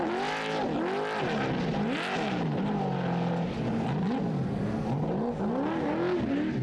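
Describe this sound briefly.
Trophy Truck V8 race engines revving hard, the pitch swinging up and down again and again.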